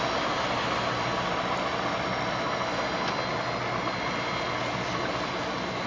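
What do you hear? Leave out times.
Steady drone of the Coast Guard tender's engine as the boat motors away along the canal.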